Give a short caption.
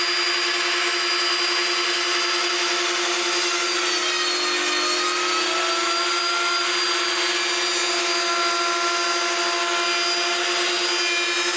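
Table-mounted wood router running steadily with a high whine as a 1/4-inch bit cuts a mortise in the maple box for a lid-support hinge.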